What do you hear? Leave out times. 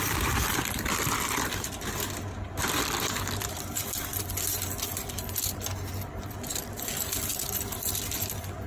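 Packaging crinkling and rustling as a piece of jewelry is handled and taken out of a mystery bag, with small scattered clicks and clinks of metal and beads.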